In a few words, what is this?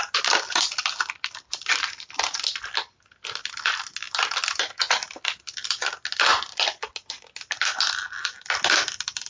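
plastic wrapper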